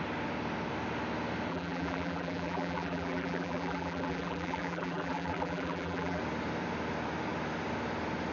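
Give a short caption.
Cessna light aircraft's piston engine and propeller droning steadily in level flight, heard inside the cabin as a constant hum with several steady tones over a broad rush of noise.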